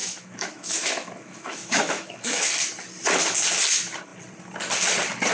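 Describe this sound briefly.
Cardboard printer packaging being handled and pulled open: a string of irregular scrapes and crinkles as the flaps and insert box are worked by hand.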